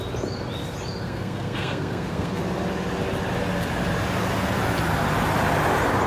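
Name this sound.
songbird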